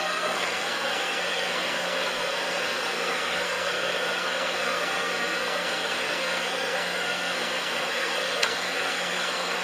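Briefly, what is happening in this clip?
Handheld hair dryer running without a break, drying long wet hair: a steady rush of air over a constant low motor hum.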